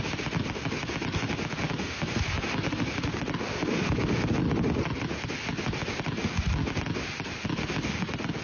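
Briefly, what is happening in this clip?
Fireworks display going off.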